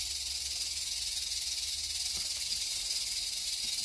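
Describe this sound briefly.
A snake's tail rattling in a steady, high-pitched buzz that goes on without a break, a defensive warning. A low hum runs underneath.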